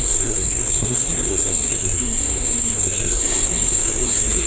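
Steady high-pitched insect chorus, a continuous shrill drone held at one pitch without a break.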